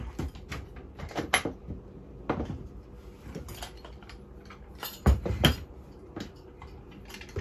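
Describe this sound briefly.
Irregular wooden knocks, clicks and clatter as a wooden loom frame is handled, turned over and set down, with a few louder knocks among them.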